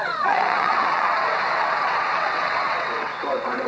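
Spectators cheering and shouting together for a goal. The cheer swells about half a second in and dies down after about three seconds into separate voices.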